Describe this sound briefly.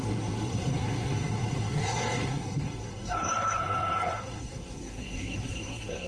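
Cabin of a supercapacitor tram standing at a stop.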